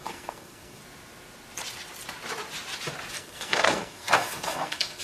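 A picture book being handled and its pages turned. It starts nearly quiet, then from about one and a half seconds in comes a string of short paper rustles and soft knocks.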